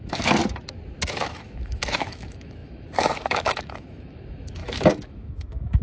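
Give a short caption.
A shovel blade scraping into and scooping loose, dusty soil.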